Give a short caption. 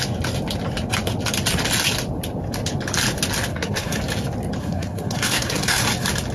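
A cat crunching dry kibble from a bowl: irregular crisp crunches and clicks as it chews, over a steady low background hum.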